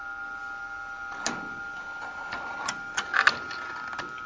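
Märklin model train with ESU Silberling coaches running past: a steady high electric whine, with a cluster of irregular sharp clicks and clacks from about a second and a half to four seconds in as the wheels run over the track.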